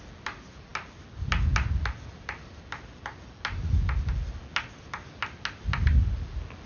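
Chalk tapping and clicking on a blackboard as a word is written: sharp, irregular ticks, a few a second, with a few soft low thumps in between.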